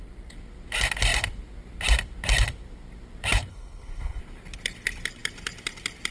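Airsoft G36C-style electric rifle fired in four short bursts, then about a dozen quick, even ratchet clicks as its high-capacity magazine is wound.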